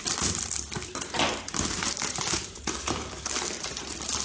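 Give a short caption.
Plastic bubble wrap crinkling and rustling with many small crackles as it is pulled off a bottle.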